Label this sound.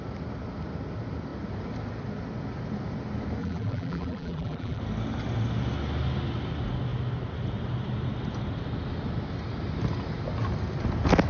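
bus engine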